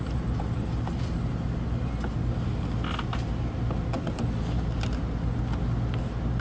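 Scattered small clicks and taps of a screwdriver and screws on the metal plate of an RV door lock as it is fastened on, the sharpest near the end, over a steady low mechanical hum.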